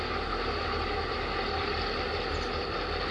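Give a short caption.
Steady mechanical drone from a large container ship's engines and onboard machinery, with many steady hum tones layered over a low rumble.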